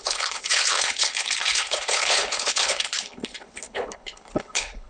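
Trading-card pack wrappers being handled and torn open: a dense crinkling and crackling rustle for about three seconds, then scattered rustles and clicks, with a sharper crackle near the end.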